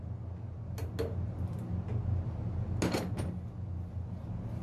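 A screwdriver and metal parts clinking on a Yanmar engine's heat-exchanger cooler cover as it is worked loose for removal: two sharp clinks about a second in and a louder clatter around three seconds. A steady low hum runs underneath.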